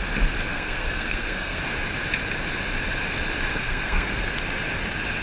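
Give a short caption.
Steady water noise around a kayak on open water, with a few faint clicks and knocks.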